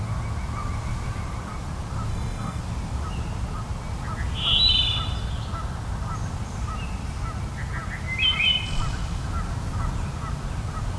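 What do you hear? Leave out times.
Wood thrush singing.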